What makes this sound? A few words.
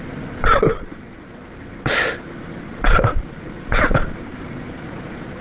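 human breath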